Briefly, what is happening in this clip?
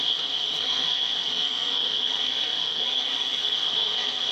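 Freight train of tank cars rolling past, the steady rumble and hiss of steel wheels on the rails, with a strong high-pitched edge.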